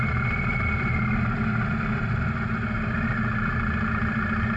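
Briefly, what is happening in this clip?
Off-road vehicle's engine running while driving.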